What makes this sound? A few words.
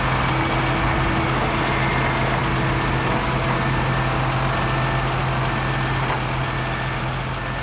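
backhoe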